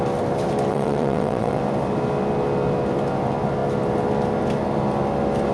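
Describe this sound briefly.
Steady cabin noise of an Airbus A340-300 in climb after take-off: an even rush of air with a steady hum of several engine tones from its four CFM56 turbofans.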